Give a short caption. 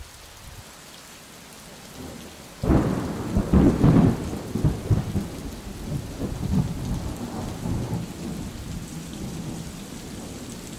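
Thunderstorm.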